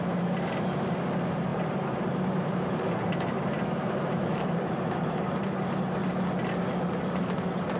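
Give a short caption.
1983 Mack fire engine running steadily on the road, heard from inside the cab, a constant low engine note with light rattling over it.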